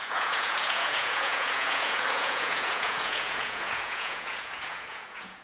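Applause, starting suddenly, holding steady for several seconds, then fading away near the end.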